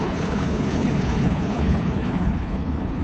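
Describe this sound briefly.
Airbus A380 jet engines at takeoff power as the airliner climbs out overhead: a loud, steady rumble that slowly fades as it moves away.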